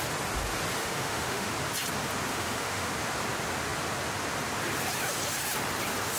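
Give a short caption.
Steady hiss of rain.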